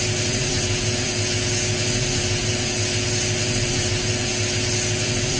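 Steady background hiss with a faint constant hum, and no distinct events.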